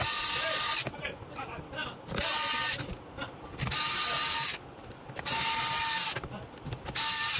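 Electric screwdriver running in five short bursts of under a second each, driving in the screws that hold down a laptop's CPU fan and heatsink.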